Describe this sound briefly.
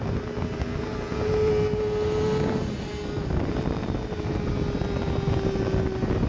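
2007 Kawasaki ZX-6R's inline-four with an Akrapovic Evolution exhaust, running hard at high revs, heard onboard with wind rushing over the microphone.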